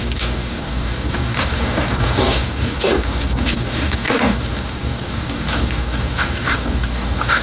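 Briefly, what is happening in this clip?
Folded business cards being slid and worked along the adhesive seam of a phone's glass back cover, giving scattered soft scrapes, rustles and small clicks of card and glass being handled. A low steady hum runs underneath.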